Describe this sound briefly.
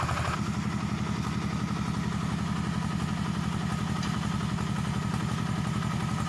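Engine of a Big Bull C-1500E tracked mini dumper running steadily.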